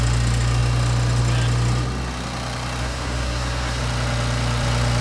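2018 Infiniti Q60's twin-turbo V6 idling steadily with a low hum; it gets a little quieter about two seconds in.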